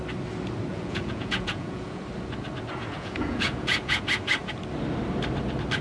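Steady low machine hum with a faint held tone, overlaid by short high chirps: a few scattered ones, then a quick run of about five some three and a half seconds in, which are the loudest sounds.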